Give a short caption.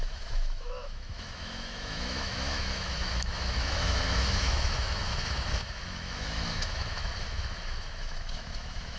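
BMW GS adventure motorcycle riding, its engine pitch rising and easing off several times as the throttle opens and closes, under a steady rush of wind and road noise.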